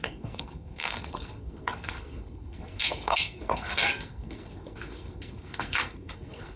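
Footsteps crunching over debris and broken plaster on a rubble-strewn floor: a run of irregular crunches, loudest about two and a half to three and a half seconds in.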